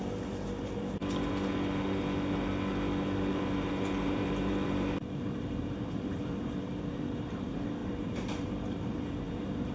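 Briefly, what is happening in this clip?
A steady motor hum.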